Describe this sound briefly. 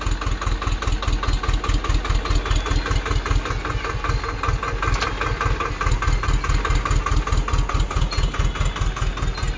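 Swaraj 724 XM tractor's two-cylinder diesel engine running at a low, steady speed with a rapid, even beat as the tractor moves slowly across the field.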